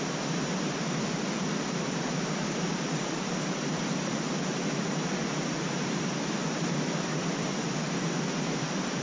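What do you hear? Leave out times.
Steady hiss of a GoPro's built-in microphone with a faint high whine in it, no distinct sounds over it; the slow paint pour makes no audible sound.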